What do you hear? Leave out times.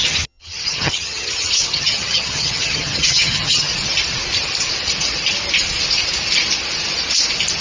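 Heavy rain pouring steadily, with many sharp drop hits on nearby surfaces.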